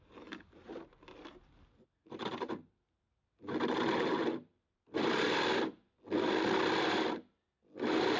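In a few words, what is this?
power saw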